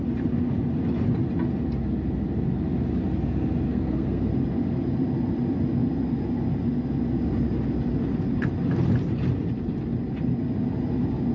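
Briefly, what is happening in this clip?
Mini excavator's diesel engine running steadily under hydraulic work, heard from the operator's cab.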